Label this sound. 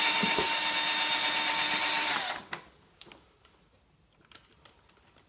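power drill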